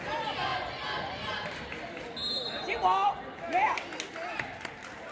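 Basketball being dribbled on a hardwood gym floor amid spectators' voices, with louder shouts about two and a half and three and a half seconds in. A short, steady whistle tone sounds about two seconds in.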